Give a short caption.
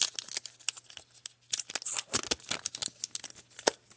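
Foil wrapper of a Pokémon card booster pack being torn open and crinkled by hand.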